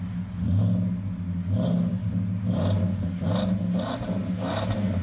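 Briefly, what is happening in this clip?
Ford F-150's 5.0 V8 running through a Flo-Pro true dual exhaust, a mild sport note at the tailpipe, revved in a series of short throttle blips.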